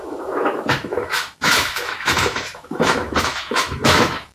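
K'nex plastic pieces being handled and pushed together: irregular sharp clicks and short rustles, the busiest stretch from about a second and a half to four seconds in.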